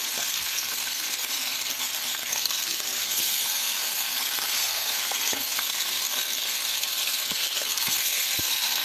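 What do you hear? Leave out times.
Raw marinated chicken drumsticks deep-frying in hot oil in a pan, freshly added: a loud, steady sizzling hiss of the bubbling oil.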